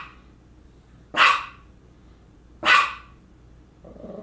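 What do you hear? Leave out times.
Small white dog barking.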